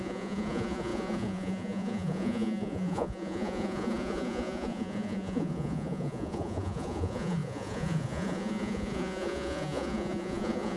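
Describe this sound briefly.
Single-cylinder four-stroke engine of a Hero Xpulse 200 dual-sport motorcycle, ridden hard off-road. The revs climb and drop again and again, so the engine note keeps rising and falling.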